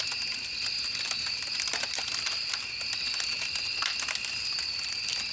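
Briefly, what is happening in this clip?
Wood campfire crackling, with frequent sharp pops scattered irregularly throughout, over a steady high-pitched background tone.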